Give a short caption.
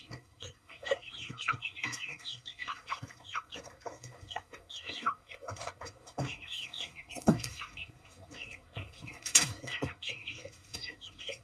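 Young chickens peeping constantly in quick, high, falling notes, with hens clucking among them.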